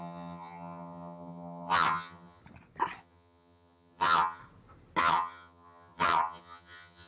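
Small Yorkshire terrier growling low for about two seconds, then barking five times, sharply and about a second apart, the second bark shorter and softer. The dog is guarding an empty dog food bag.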